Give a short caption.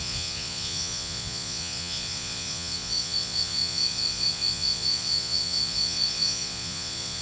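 Insects calling.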